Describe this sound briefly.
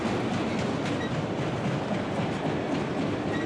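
Freight train of auto rack cars rolling past at steady speed: a continuous rumble of steel wheels on rail, with wheels clicking over rail joints.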